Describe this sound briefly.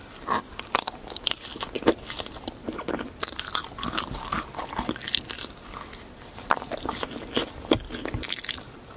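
Close-miked bites and chewing of Christmas sweets: a string of sharp crunches from biting through crisp candy coating and cookie, with softer chewing between them.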